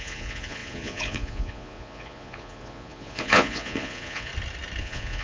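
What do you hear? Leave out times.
Wooden poles knocking against each other.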